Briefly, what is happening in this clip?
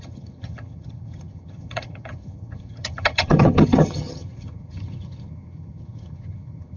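Oil drain plug being unscrewed by hand from a car's oil pan: small metallic clicks and scrapes over a steady low hum.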